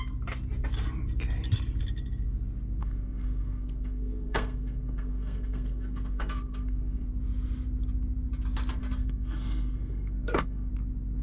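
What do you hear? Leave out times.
Clinks, clicks and knocks of dishes and cookware being handled (a spoon with a bowl and soup pot, a plate of biscuits, and a portable camping gas stove's plastic case), scattered through, over a steady low mechanical hum.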